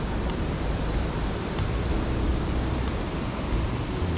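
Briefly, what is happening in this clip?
Steady rushing of white water pouring over a small waterfall and cascade, loud and unbroken.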